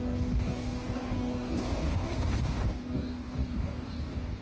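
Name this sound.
engine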